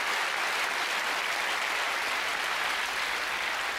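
Audience applauding, beginning to die away near the end.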